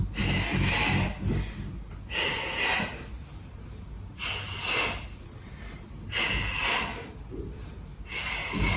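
A woman breathing faintly and rhythmically during a Pilates abdominal exercise, about one breath every two seconds, five in all.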